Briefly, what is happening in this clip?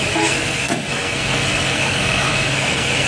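Busy street noise: a crowd of voices talking over running vehicle engines, with a steady low engine hum and occasional vehicle horns.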